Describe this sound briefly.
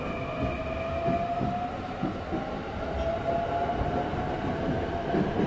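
Inside an E531 series electric train pulling away from a station: the traction motor and inverter whine climbs in pitch as the train accelerates, while wheel and rail rumble grows louder.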